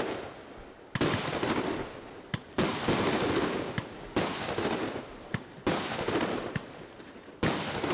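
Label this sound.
fireworks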